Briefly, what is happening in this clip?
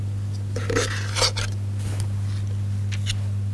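Metal tablespoons scraping and tapping as sticky cookie dough is scooped from a steel mixing bowl and pushed off into small heaps on a baking-paper-lined tray.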